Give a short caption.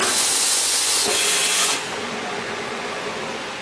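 CNC engraving router with an automatic tool changer: a burst of compressed-air hiss as the spindle takes a tool.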